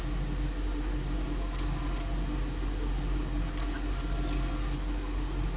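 A few faint, irregular light ticks of a stylus tapping on a tablet screen while handwriting, over a steady low hum.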